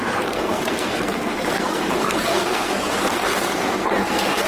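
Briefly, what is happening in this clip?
Steady wash of river water, an even rushing and trickling noise.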